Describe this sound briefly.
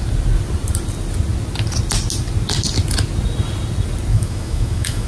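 Pink slime being scooped out of a small plastic pot with a plastic spatula and dropped onto slime: faint, scattered sticky clicks.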